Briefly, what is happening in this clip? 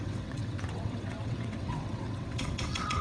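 Spring rolls deep-frying in a pan of oil, a steady sizzle.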